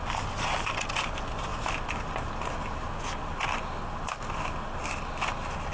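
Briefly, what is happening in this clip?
Plastic blister packaging of a toy train crinkling and crackling in irregular bursts as it is worked open by hand, over a steady low rumble.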